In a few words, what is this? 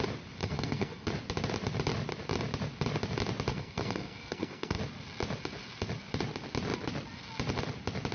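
fireworks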